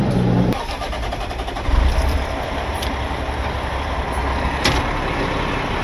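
International rollback tow truck's engine started with the key about one and a half seconds in, then running at a low idle. A steady hum cuts off about half a second in, and there is one sharp click about four and a half seconds in.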